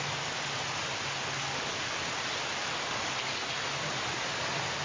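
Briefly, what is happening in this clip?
Tsunami floodwater surging through a town street: a steady, loud rush of churning water, with a couple of sharp knocks of debris.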